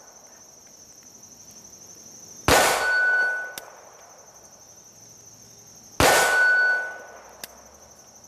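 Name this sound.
pistol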